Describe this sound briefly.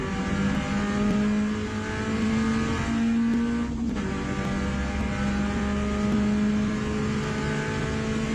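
Daihatsu Gino race car's swapped-in 1.5-litre 3SZ-VE inline-four, from the Perodua Alza, heard inside the cabin accelerating hard at full throttle.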